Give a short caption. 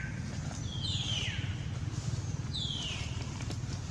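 Infant long-tailed macaque crying.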